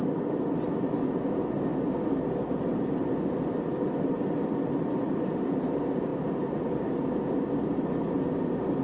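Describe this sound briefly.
Steady drone of an Airbus A320-214 in cruise, heard inside the passenger cabin: the sound of its CFM56-5B turbofan engines and the airflow blends into one even, unbroken noise.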